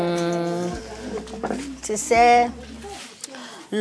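A woman's voice: a long, steady hummed 'mmm' lasting about a second, then a short wavering voiced sound about two seconds in.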